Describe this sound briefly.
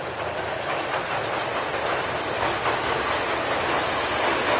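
A level crossing bell rings with a steady, even beat.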